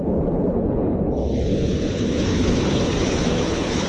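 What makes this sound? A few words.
water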